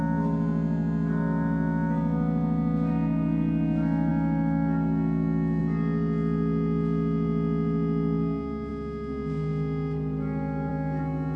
Two recordings made on Sunday July 12th 2015 in the Great Church, or Saint Bavo Church, in Haarlem.
Recorded with a Zoom H2. I could not prepare this recording and create a proper set-up; you might hear some noises in the 2nd piece caused by me moving the mic... but I liked the 2nd piece too much to turn this recording down.